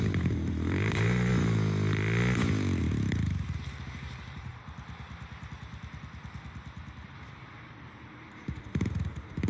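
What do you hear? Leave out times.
Suzuki DR650 single-cylinder four-stroke with an unbaffled Screaming Demon exhaust, heard from about 25 m away, revved in three groups of sharp blips that each rise and fall in pitch, dropping back to a steady idle between the groups.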